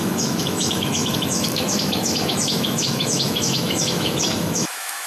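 A run of high chirps, each falling in pitch, about four a second and speeding up, over a steady low background noise. All of it cuts off abruptly about four and a half seconds in, leaving a fainter background.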